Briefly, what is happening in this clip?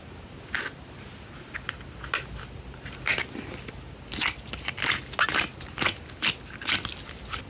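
Slime being squeezed, poked and stretched by hand, giving irregular sharp clicks and pops in flurries.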